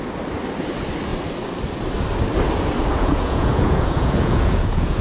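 Sea surf breaking and washing over rocks below a cliff, with wind buffeting the microphone; it grows louder about two seconds in.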